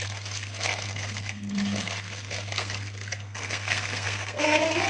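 Aluminium foil crinkling and crackling as it is folded and pressed flat by hand into a parcel.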